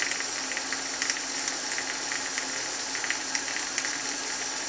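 Shavette razor with a pre-cut half blade scraping through lathered stubble on the neck: a faint, irregular crackle of whiskers being cut.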